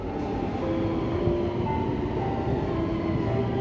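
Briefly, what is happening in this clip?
Taipei Metro C321 high-capacity steel-wheel metro train pulling into the platform: a steady rumble of wheels on rail, with several whining tones that shift in pitch.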